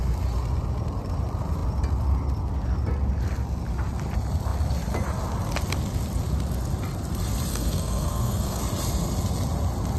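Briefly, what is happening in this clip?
Burger patties sizzling in a perforated grill pan over a hickory-wood campfire.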